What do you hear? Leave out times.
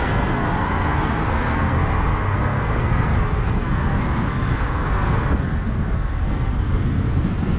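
Road traffic from driving along a city street: a steady rumble of engines and tyres.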